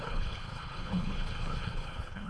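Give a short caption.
Bajaj Pulsar NS200's single-cylinder engine running at low speed on a rough dirt track, heard under heavy wind rumble on the rider's microphone.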